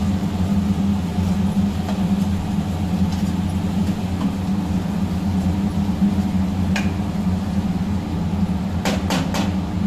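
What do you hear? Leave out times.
Steel spoon stirring and scraping a thick onion masala in a steel kadai.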